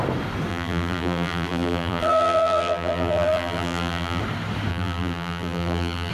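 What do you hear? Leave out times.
Steam locomotive C22, a 1902 Beyer Peacock 2-6-0, running slowly with its carriages along the track, growing louder as it draws near.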